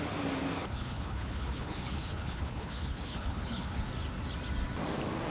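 Outdoor street background: a steady low rumble with faint, short high chirps or ticks scattered through it. The sound changes abruptly about half a second in, as at an edit.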